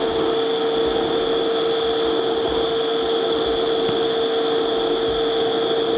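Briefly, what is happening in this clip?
TIG welding arc from an EWM Pico 160 cel puls inverter, burning steadily at 81 amps DC without pulse: a steady hum with a hiss over it.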